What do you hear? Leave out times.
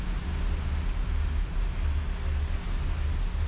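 Wind rumbling on the microphone on a moving cruise ferry's open deck, over the steady hum of the ship's machinery.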